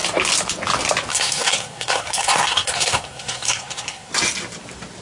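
Foil wrapper of a baseball card pack crinkling as it is torn open and pulled off the cards, a dense run of crackles for about three seconds. A few softer rustles follow as the cards are handled.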